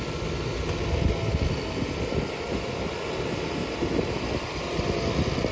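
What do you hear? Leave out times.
Backhoe loader's diesel engine running under load as its front bucket pushes and levels soil, the engine note swelling and easing as it works.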